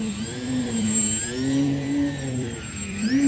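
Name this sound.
model airplane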